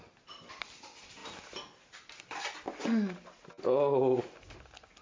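Wordless vocal calls: a short falling call a little past halfway, then a louder, longer wavering call about a second before the end, with small clicks around them.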